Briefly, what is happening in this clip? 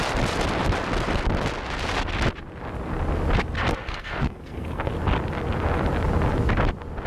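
Wind buffeting the microphone on a small boat running fast up a shallow river, over the low rumble of the boat's motor and rushing water.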